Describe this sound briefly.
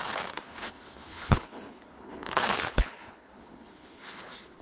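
A 16-shot, 500-gram multi-effect consumer firework cake firing.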